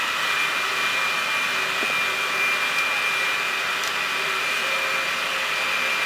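Steady background hiss with a faint, constant high whine running through it, with no distinct event.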